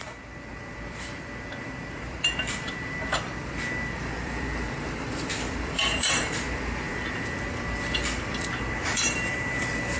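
Hand tools and metal parts clinking at the tractor's rear PTO housing as it is worked on: a few sharp metallic clinks, the loudest a quick pair about five and a half seconds in, over a steady low hum and a faint steady high tone.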